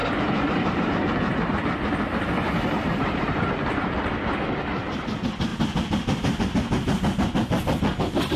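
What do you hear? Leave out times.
OO gauge model steam train running on the layout's track.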